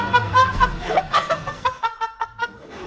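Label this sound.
laughter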